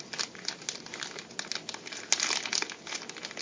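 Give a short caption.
A plastic Mike and Ike Berry Blast candy bag crinkling in irregular bursts as a hand digs in for a candy.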